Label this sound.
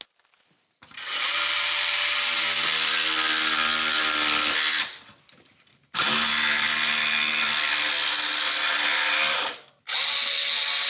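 power saw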